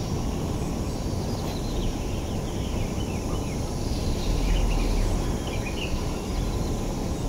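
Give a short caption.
Outdoor ambience: many small birds chirping in short, scattered calls over a steady low rumble.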